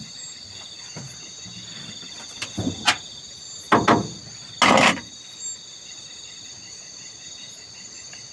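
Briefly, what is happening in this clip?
Night insects, crickets among them, chirring steadily in several high pitches.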